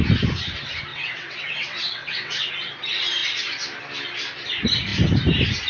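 A flock of caged budgerigars chattering and squawking without pause, many short high calls overlapping. Two brief low rumbling bursts come through, one at the start and one near the end.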